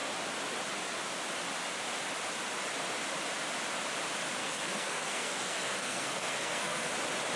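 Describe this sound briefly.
Waterfall pouring over a rock ledge: a steady, dense rush of falling water.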